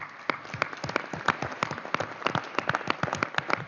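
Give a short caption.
Audience applause.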